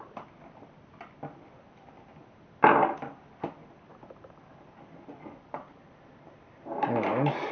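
Hard plastic parts of an Atari 410 program recorder being handled and fitted: the cassette mechanism knocking and clicking against the plastic case. There is a loud clatter about two and a half seconds in and a longer, louder stretch of handling noise about six and a half seconds in.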